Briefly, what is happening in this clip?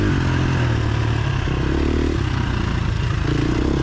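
Dirt bike engine being ridden hard, its pitch rising and falling over and over with throttle and gear changes.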